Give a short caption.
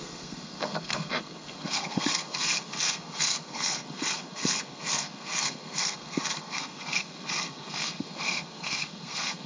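Spinning reel being cranked on a lure retrieve.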